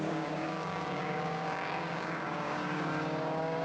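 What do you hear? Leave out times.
Engines of several historic single-seater formula racing cars passing at racing speed, their notes overlapping and rising and falling through gear changes.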